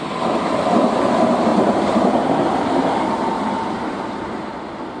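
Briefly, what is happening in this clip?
A train passing.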